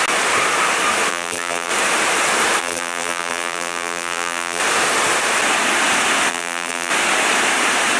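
Heavy rain falling steadily on leafy trees, an even, unbroken hiss.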